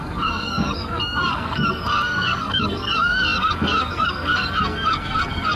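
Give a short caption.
A flock of birds calling.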